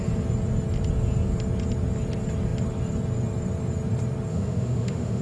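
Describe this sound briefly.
A steady low rumble with a steady hum under it, and about eight faint sharp clicks scattered through it from a leopard chewing on a steenbok carcass.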